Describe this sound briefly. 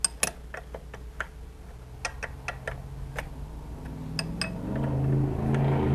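Sharp metal clicks and ticks of a spanner wrench on a mini mill's locked spindle nut as the nut is worked loose.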